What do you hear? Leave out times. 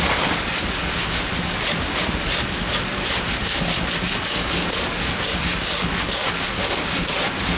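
Chalk scratching across textured drawing paper in quick, repeated short strokes, faint, over a low steady room hum.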